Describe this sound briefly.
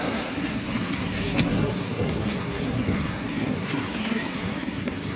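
Mountain bike rolling along a dirt trail: steady tyre noise with frequent rattles and knocks from the bike over bumps.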